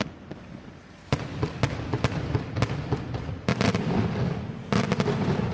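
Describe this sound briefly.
Daytime fireworks display.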